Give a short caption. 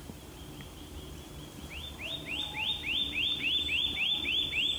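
A small songbird singing faintly.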